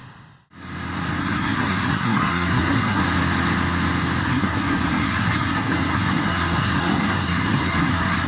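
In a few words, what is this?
tractor engine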